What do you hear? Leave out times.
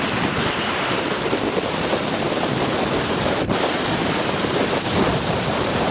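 Strong mountain wind blasting the camera microphone: a loud, steady rushing noise.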